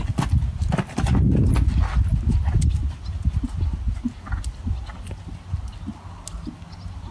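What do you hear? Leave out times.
Hoofbeats of a grey appendix gelding cantering on sand arena footing.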